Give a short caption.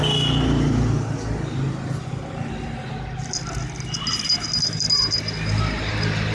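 A motor vehicle's engine running.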